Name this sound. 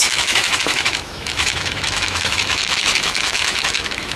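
cat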